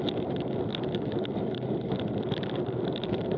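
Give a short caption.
Steady wind rush over the microphone, with the rattle and sharp knocks of a cyclocross bike ridden over rough ground.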